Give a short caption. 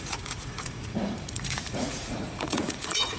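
A dog's metal chain leash clinking and jangling.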